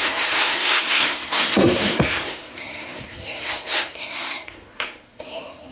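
Handling noise: fabric of a hoodie sleeve rubbing over the camera's microphone as the camera is carried, loudest in the first two seconds. It then quietens, with one sharp click about five seconds in as the camera is set on the kitchen counter.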